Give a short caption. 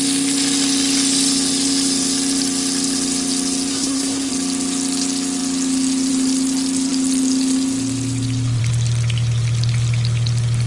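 Split fish frying in hot oil in a nonstick pan.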